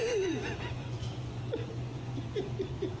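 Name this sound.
man's voice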